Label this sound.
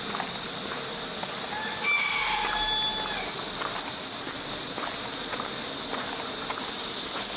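insects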